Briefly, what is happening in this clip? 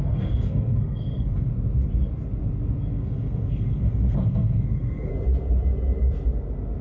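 Stadler GTW train running along the track.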